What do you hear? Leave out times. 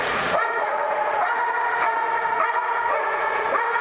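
A group of excited dogs yipping and whining almost without a break, with the occasional bark, in a tiled playroom.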